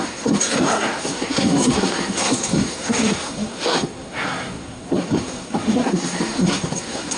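Central Asian Shepherd Dog making short, irregular grunts and heavy breaths in rough play, mouthing a man's gloved hand.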